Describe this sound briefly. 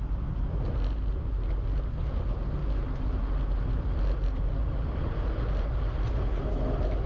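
Wind rushing over the microphone of a camera on a moving bicycle, a steady low rumble mixed with tyre noise on the path, with light clicks now and then.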